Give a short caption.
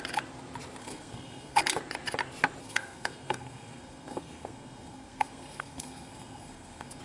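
Small metallic clicks, taps and scrapes of hand tools and parts being worked in the open distributor of a Massey Harris tractor, as the old ignition points and condenser are taken out. The sounds come scattered.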